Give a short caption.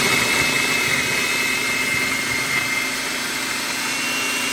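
Electric food processor motor running at full speed, grinding raw green bananas, plantains and yautía with broth into a fine masa.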